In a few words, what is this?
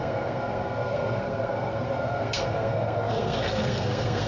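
electric motor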